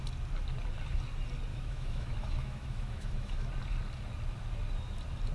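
Kayak paddling on open water: light splashes and drips from the paddle over a steady low rumble.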